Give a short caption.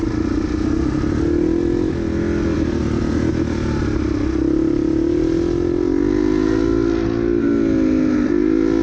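Motorcycle engine running while riding slowly over rough garden paths. Its pitch rises and falls with the throttle, with several brief dips where the throttle is eased off.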